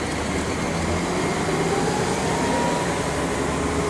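Steady city traffic noise: a low rumble of passing vehicles, with a faint thin whine for a second or two in the middle.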